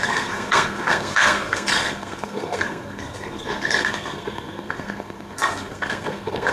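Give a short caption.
Young Indian ringneck parakeets moving about on a wire cage top, making irregular clicks, clinks and rattles with their beaks and claws on the metal bars, a plastic bowl and a metal hook.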